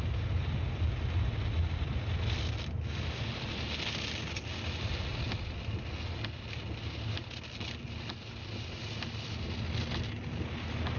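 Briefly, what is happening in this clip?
Heavy rain drumming on a moving car, heard from inside the cabin, with the engine's low hum and the hiss of tyres on the flooded road.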